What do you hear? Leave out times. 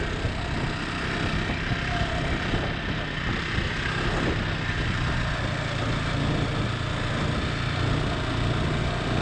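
Motorcycle engine running steadily as the bike rides along a rough gravel road.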